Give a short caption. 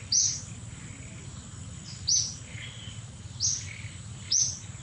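A bird chirping over and over.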